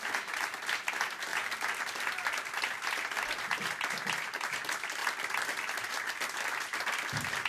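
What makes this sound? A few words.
audience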